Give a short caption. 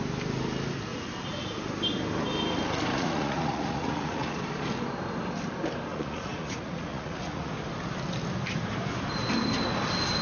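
Busy street noise.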